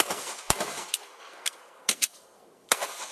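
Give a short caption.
Glock pistol fired at a range.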